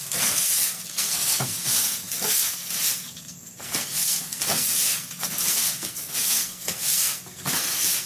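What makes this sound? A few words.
scraping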